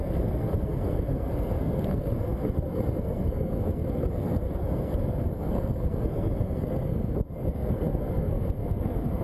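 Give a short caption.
Motorcycle riding steadily at road speed: a constant rush of wind and road noise on a camera mounted by the front wheel, with the engine running underneath.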